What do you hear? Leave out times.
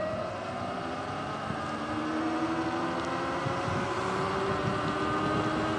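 Sur-Ron Light Bee electric dirt bike's drivetrain whining under a wash of tyre hiss on wet pavement and wind. The whine wavers at low speed.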